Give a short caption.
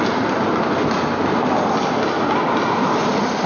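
Youth ice hockey play: a steady scrape of skate blades on the ice with scattered clacks of sticks and puck, in the echoing noise of an indoor rink.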